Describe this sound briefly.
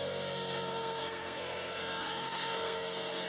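Solar-powered electric saw on a homemade sawmill cutting lengthwise through a log. The motor's pitch wavers under load beneath a dense cutting hiss.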